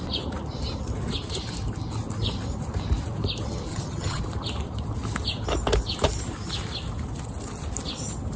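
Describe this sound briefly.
Guinea pigs feeding on carrot pieces: faint chewing, crunching and rustling, with a few louder clicks.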